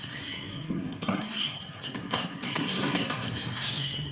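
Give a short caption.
Adjustable wrench clinking against the metal fittings of a chrome kitchen tap as it is fitted onto the spout nut.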